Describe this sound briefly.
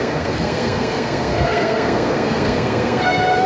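Italo AGV high-speed electric train passing close by.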